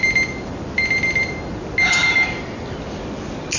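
Smartphone countdown timer alarm going off: three high, buzzy beeps about a second apart, each about half a second long, marking the end of a two-minute time limit. A single sharp click follows near the end.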